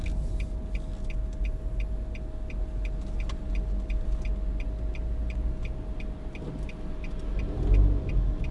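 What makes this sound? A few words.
turn signal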